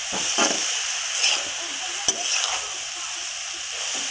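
Chopped onion stalks and potatoes sizzling steadily in oil in a metal karai while a spatula stirs them in with the turmeric, scraping across the pan in short strokes, with one sharp tap of the spatula on the pan about two seconds in.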